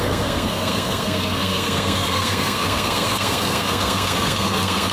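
Kubota DC-60 combine harvester's diesel engine running steadily under load while it cuts and threshes rice, a constant low hum with machinery noise over it. The sound cuts off suddenly at the very end.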